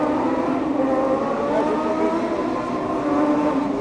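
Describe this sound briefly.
Legends race cars' Yamaha motorcycle engines racing round a street circuit, several engines at once revving and changing pitch through gears and corners.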